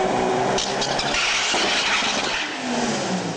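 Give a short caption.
Toyota Supra engine during a burnout: it revs up sharply and is held at high revs, the pitch wavering while the rear tyres spin.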